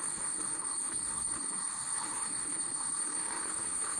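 Dremel rotary tool running at a steady high speed, giving a constant high-pitched whine, with its worn, crumbling wool felt buffing wheel rubbing against a silver-plated metal piece.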